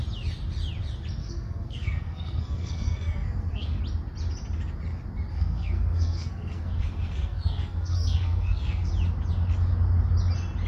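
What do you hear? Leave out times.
Many small birds chirping and twittering in quick, overlapping calls throughout, over a steady low rumble.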